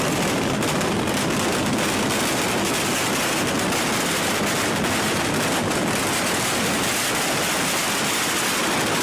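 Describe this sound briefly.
Mascletà: a barrage of ground-level firecrackers going off in rapid succession.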